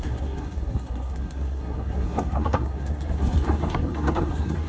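Safari ride truck running with a steady low rumble, with a few light rattles or knocks from the vehicle partway through.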